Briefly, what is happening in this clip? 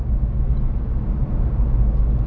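Steady low rumble of a car's engine and tyres on the road, heard from inside the cabin while driving.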